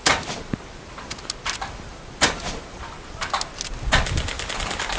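Airsoft gunfire: two sharp single shots about two seconds apart with lighter clicks between, then, about four seconds in, a rapid burst of automatic fire at about ten shots a second.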